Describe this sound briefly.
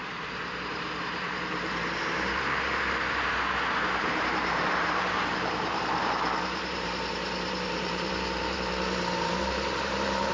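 John Deere 7820's six-cylinder turbo-diesel engine running steadily as the tractor drives past.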